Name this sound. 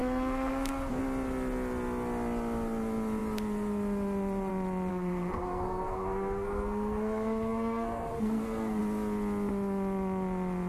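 motorcycle engine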